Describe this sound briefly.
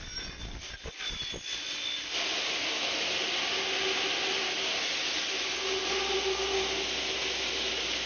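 GRAULE ZS 170 N console circular saw running: the motor comes up to speed.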